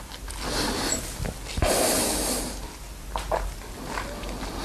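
A person tasting a sip of whisky: quiet breaths out through the nose, a sharp click about two seconds in, and a few faint clicks later.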